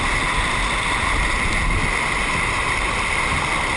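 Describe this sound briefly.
Whitewater rapids rushing steadily around an inflatable kayak.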